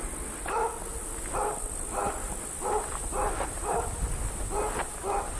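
A dog barking over and over in a steady run, about two barks a second.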